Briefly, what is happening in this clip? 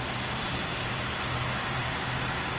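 Roadside traffic: cars and trucks swishing past one after another, each swelling and fading, over a steady low engine hum.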